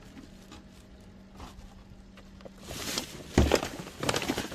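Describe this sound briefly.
Rubbish being handled: plastic bags and wrappers rustling, with plastic knocks as a canister vacuum cleaner and its hose are moved about among the trash. The bursts come and go over a steady low hum.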